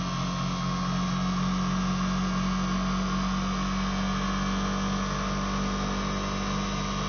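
Distributor tester's drive motor spinning a Bosch ignition distributor at high speed, a steady hum with a higher whine above it, as it is run back up toward the rotor's rev limiter.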